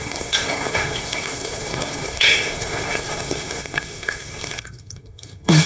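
Fish curry sizzling in the pot: a steady crackling hiss with scattered small pops. It cuts off about five seconds in, and near the end come two sharp splashes as water is tipped from a cup into a stainless-steel bowl.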